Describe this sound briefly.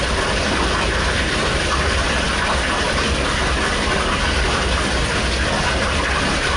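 A stream of water pouring onto a small wooden water wheel in a rock fountain, splashing steadily, over a constant low rumble.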